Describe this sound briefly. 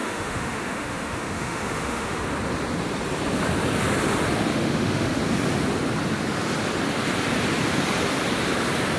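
Atlantic Ocean surf on a sandy beach: a constant wash of breaking waves.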